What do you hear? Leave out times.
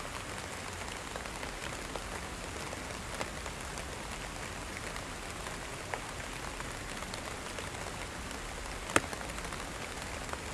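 Steady rain falling.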